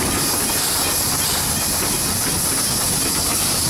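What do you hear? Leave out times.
Steam locomotive D 16 'Kiwi' moving slowly past, with a loud, steady hiss of steam blowing out around its cylinders.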